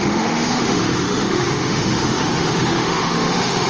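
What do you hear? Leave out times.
Several demolition-derby pickup truck engines revving hard at once, their pitches rising and falling over each other as the trucks push and spin their wheels in the dirt.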